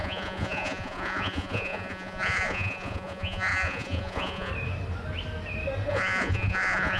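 Birds calling: a steady run of short rising chirps, with harsh, rasping calls breaking in several times.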